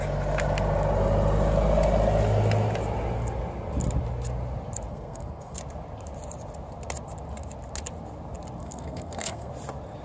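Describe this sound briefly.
Clear tape being pulled from a handheld dispenser and sheets of printer paper being handled and pressed against a car body, making scattered clicks and crackles.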